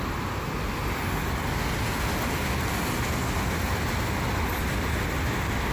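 Steady street traffic noise with a heavy low rumble of vehicles.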